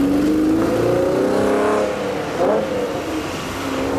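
Flatbed car-carrier truck's engine pulling away past the microphone, its note rising steadily. About two seconds in it drops off and fades as the truck moves on.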